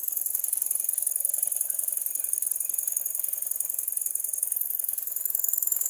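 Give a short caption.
Jensen #20G toy live steam engine running steadily under steam, driving its small generator: a fast, even mechanical rattle of the running engine under a constant high steam hiss.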